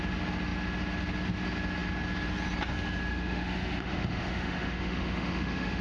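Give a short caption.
Mercedes Econic refuse truck with a Faun Rotopress body running at the kerb, a steady engine hum with a constant high whine from its packing machinery, and a few light clanks.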